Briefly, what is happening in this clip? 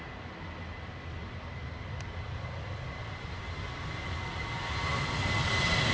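Airbus A320-232 jet airliner with IAE V2500 engines at takeoff power.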